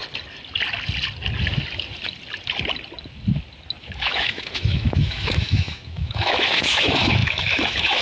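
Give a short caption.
Shallow muddy water sloshing and splashing irregularly as a person wades through it and pulls a cast net.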